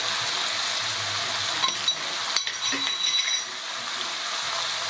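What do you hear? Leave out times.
Chicken breasts frying in oil and lime juice in a skillet, a steady sizzle.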